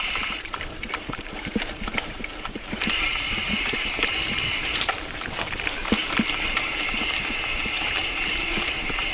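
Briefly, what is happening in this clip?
Mountain bike ridden along a rough dirt singletrack: tyres crunching over the ground and a dense, irregular rattle from the frame and chain over bumps.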